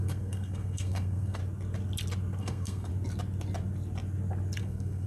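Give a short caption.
Close-up chewing and biting of raw salad vegetables.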